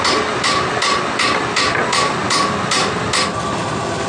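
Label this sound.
hammer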